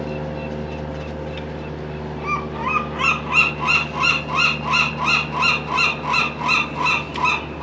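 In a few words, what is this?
animal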